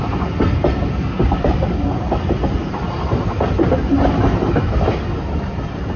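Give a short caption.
Heritage train's carriage wheels rumbling over the track, with irregular clicks as they cross rail joints and pointwork, heard from a carriage window.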